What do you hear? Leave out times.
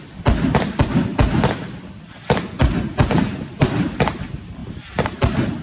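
Black Scorpion 1.4G consumer firework cake firing in rapid succession.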